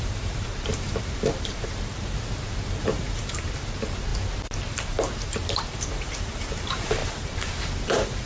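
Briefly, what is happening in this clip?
Cat pawing at shallow water in a sink: scattered small splashes and drips.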